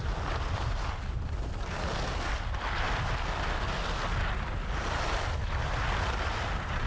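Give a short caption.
Wind buffeting a GoPro's microphone while skiing downhill, a steady low rumble, with the hiss of skis scraping over firm, tracked-up snow.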